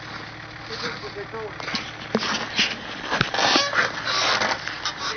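Toyota Land Cruiser HJ60's 2H straight-six diesel running steadily, driving its PTO winch, under a few scattered knocks and crunching in snow.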